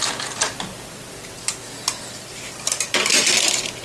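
Plastic model-kit sprue clicking and rattling as it is handled and laid down on a cutting mat: a few light clicks, then a burst of clatter about three seconds in.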